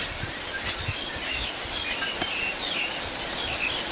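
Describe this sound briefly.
Short worms frying in a wok over a wood fire: a steady faint sizzle with scattered pops and crackles. Birds chirp now and then.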